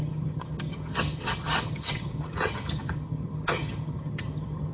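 Boiled crawfish shells cracking and snapping as they are peeled by hand: an irregular run of sharp crackles and clicks, about a dozen.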